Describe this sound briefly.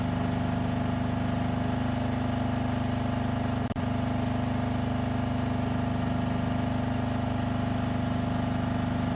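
Hydraulic power unit of a towable boom lift running steadily while its outrigger legs are lowered.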